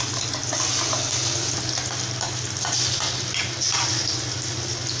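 Sliced onions and curry leaves sizzling in hot oil in a metal kadai as ground masala paste is added and stirred in, with a steady frying hiss and scattered sharp clicks.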